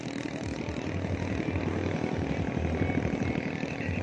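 A small boat's engine running steadily, with a fast, even pulse.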